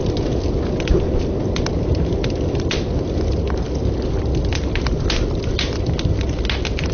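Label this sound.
crackle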